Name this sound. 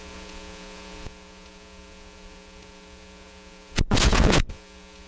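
mains hum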